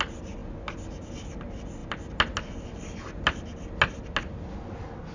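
Chalk writing on a chalkboard: a string of short, sharp taps and scratches at irregular intervals as letters are stroked out.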